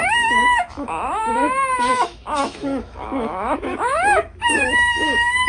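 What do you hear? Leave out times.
Newborn Great Pyrenees puppies crying.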